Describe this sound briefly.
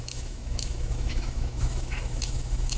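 Female Korean mantis (Tenodera angustipennis) chewing insect jelly.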